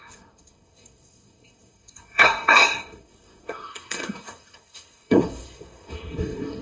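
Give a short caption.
A fork beating egg and milk together on a ceramic plate.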